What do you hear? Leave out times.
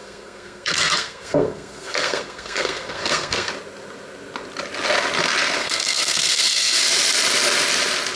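Scattered knocks and clicks of objects being handled on a wooden counter.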